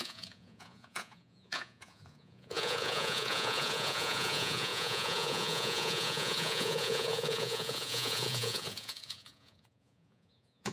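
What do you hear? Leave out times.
Electric ice shaver running: its motor hums while the blade shaves ice cubes with a loud crunching grind.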